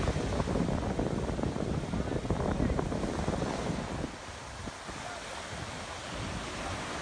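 Atlantic surf breaking and washing up the shore, with wind buffeting the microphone. The heavy wind rumble drops away suddenly about halfway through, leaving the softer hiss of the surf.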